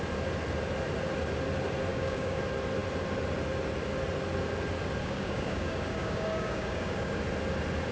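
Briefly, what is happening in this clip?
Steady drone of a telescopic boom lift's engine running as the machine drives and swings its boom, a low hum with a faint steady tone over it.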